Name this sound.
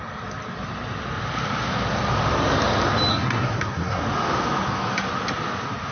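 vehicle engine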